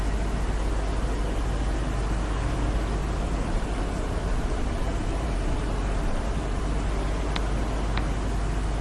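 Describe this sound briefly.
Steady low rumble and hiss of background noise picked up by an open microphone.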